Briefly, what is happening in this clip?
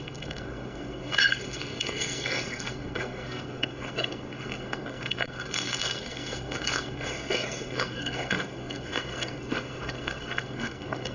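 Close-miked crunching and chewing of crispy seasoned fried chicken drumsticks: irregular crisp bites and crackles.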